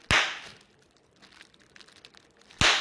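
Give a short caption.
Bubble wrap popping.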